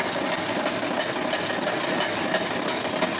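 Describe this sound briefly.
Padlock-making machinery running: a wire-fed mechanical punch press and its wire-feeding machine give a steady mechanical drone with fast faint ticking.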